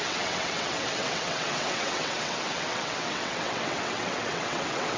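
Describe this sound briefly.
Decorative indoor water fountain: water falling steadily into a pool, an even, unbroken splashing.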